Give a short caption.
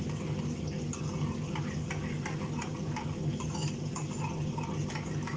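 Metal spoon stirring and scraping in a frying pan on a gas burner, with scattered small clinks, over a steady low hum.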